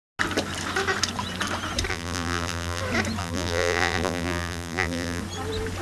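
Gentoo penguins in a colony calling, several overlapping wavering calls, over a steady low hum; the sound starts about half a second in.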